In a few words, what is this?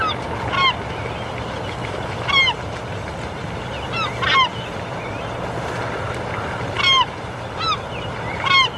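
goose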